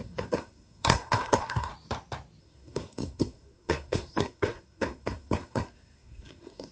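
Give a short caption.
Hard plastic toys being handled and set down on a mat: quick clusters of light plastic clicks and knocks, with some crinkling of a clear plastic pouch.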